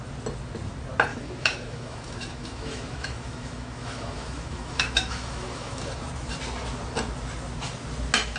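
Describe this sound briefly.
Steel tire levers clanking and scraping against a scooter wheel rim as a tire is pried over the rim by hand.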